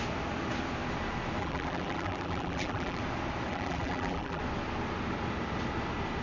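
Steady background machinery running: an even low rumble with a faint steady whine over it, and a few faint light ticks.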